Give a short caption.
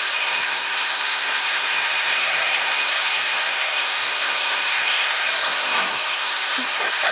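Handheld cordless vacuum cleaner running steadily, a hiss with a steady motor whine, as its nozzle is drawn through a long-haired cat's fur.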